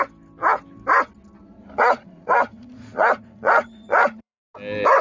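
Belgian Malinois giving a run of short, evenly spaced barks, about eight in four seconds, as it 'sings'. After a brief break near the end, a longer wavering vocalisation starts.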